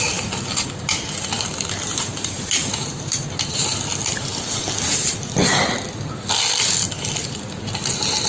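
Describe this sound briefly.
Small plastic toy car pushed and rolled by hand on a hard floor: wheels rolling with scattered clicks and rattles.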